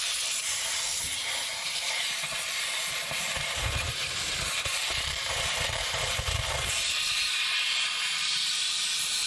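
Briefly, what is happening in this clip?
Compressed-air blow gun hissing in one steady blast, blowing rust out of a skid steer's fuse and relay box.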